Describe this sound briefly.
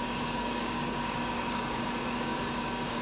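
Steady machine hum with a constant low tone and a higher whine over a noisy drone.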